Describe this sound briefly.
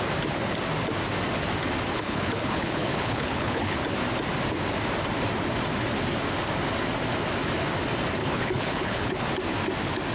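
Small waterfall and stream rushing steadily.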